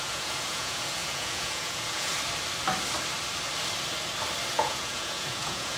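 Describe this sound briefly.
Sausage pieces and broccoli florets sizzling steadily in a frying pan as the sausage is flipped over after browning on the first side, with occasional light clicks of the cooking utensil against the pan.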